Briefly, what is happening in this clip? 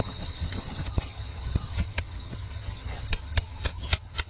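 Hoof knife paring a horse's hoof.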